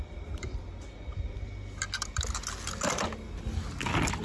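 Small hard toy cars being handled, clicking and clattering: faint ticks at first, then a run of sharp clicks with a louder clatter about three seconds in.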